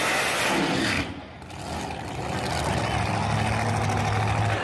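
Supercharged 1959 DeSoto Pro Mod drag car engine run at full throttle: a loud blast in the first second. After a short drop, it is heard from farther off as the car runs down the strip, with a steady low drone that cuts off suddenly near the end.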